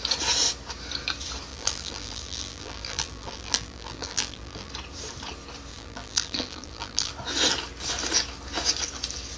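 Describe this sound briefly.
Close-up mouth sounds of someone eating braised lamb intestines.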